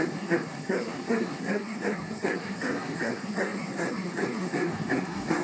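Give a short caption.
Steam locomotive working hard as it hauls its train, its exhaust chuffing in a steady, even beat over a constant hiss of steam, heard from a carriage behind the engine.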